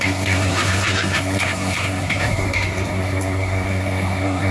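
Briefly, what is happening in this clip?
Stir-frying in a wok.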